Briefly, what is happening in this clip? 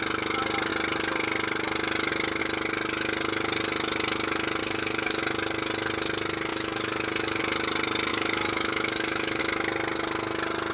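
Engine of an outrigger motorboat running steadily under way, with spray and wind rushing past the hull.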